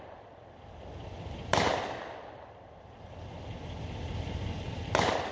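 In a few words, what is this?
pistol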